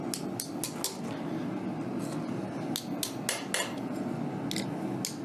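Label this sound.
hammer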